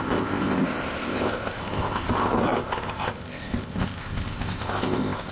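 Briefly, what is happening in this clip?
Mountain bike ridden fast down a dirt singletrack on Maxxis Assegai and DHR II tyres. Wind rumbles on the camera microphone over tyre noise on dirt, and the bike's chain and frame rattle and knock over bumps.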